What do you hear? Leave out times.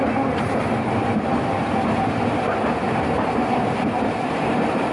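Hiroshima Electric Railway 1900-series tram running along street track, heard from inside the driver's cab: a steady rumble of wheels on rail with scattered faint clicks.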